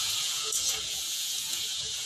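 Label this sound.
deep frying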